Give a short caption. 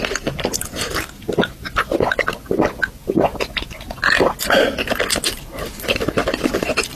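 Close-up eating sounds: a person chewing and biting food, with many short, crisp crunches following one another.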